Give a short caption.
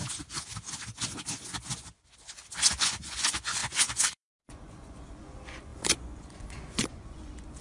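Hands squeezing, stretching and poking slime: a run of sticky squelches, crackles and small pops, in several short takes separated by brief dead silences.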